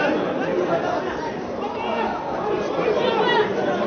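Several voices talking and calling over one another, with no other clear sound.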